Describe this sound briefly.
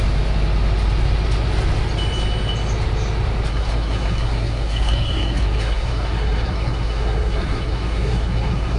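Scania OmniCity CN230UB bus heard from inside the saloon: the diesel engine's steady drone while driving.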